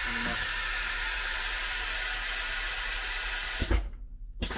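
Loud steady hiss of compressed air from the carriage's air system. It cuts off with a click about four seconds in and starts again with another click half a second later.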